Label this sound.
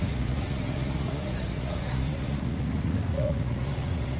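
road traffic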